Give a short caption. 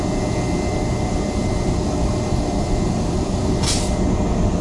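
General Electric E42C electric locomotive standing with its equipment running: a steady low rumble with a faint whine.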